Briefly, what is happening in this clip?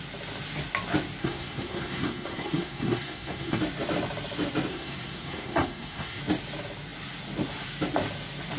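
Chopped garlic sizzling softly in oil in an aluminium wok while a wooden spatula stirs it, scraping and tapping against the pan.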